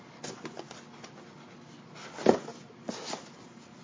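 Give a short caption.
Rustling and crinkling as packaging is handled inside a cardboard box, in short scattered bursts.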